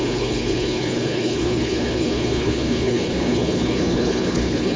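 A steady, even machine hum: a constant motor-like drone with no stitching rhythm in it.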